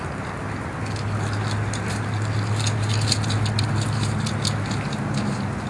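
Quick, light clicking and pattering of footsteps on asphalt as a handler and a small dog move along parked trucks, over a steady low hum that grows a little louder about half a second in.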